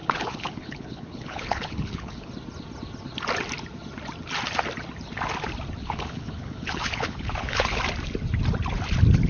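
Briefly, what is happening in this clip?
Shallow muddy water splashing and sloshing as hands grope through it and the mud underneath.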